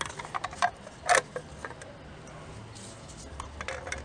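Wheel center cap being fitted onto an alloy wheel: a series of clicks and knocks as it is handled and pressed into place, the loudest about a second in and a few more near the end.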